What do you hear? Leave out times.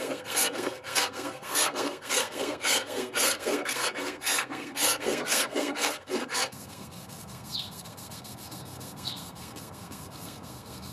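A hand scraper stripping old finish from walnut veneer.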